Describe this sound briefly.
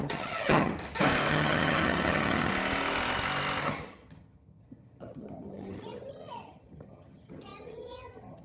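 Cordless drill driving a screw through a wall panel into a wooden stud: two short bursts.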